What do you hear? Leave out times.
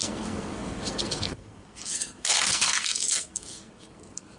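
Soft taps and brushing of hands rolling a log of butter-cookie dough.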